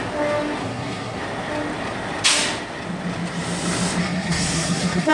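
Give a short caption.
WDM-3D diesel locomotive departing with its engine running.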